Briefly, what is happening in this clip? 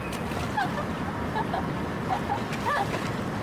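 Bird calls.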